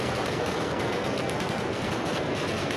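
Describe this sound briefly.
Long strings of firecrackers going off continuously: an unbroken, rapid crackle of bangs, as fast as machine-gun fire, that never lets up.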